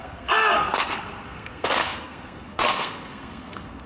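Guardsmen's parade drill: a short shouted word of command, then three sharp cracks about a second apart as the rank performs drill movements in unison.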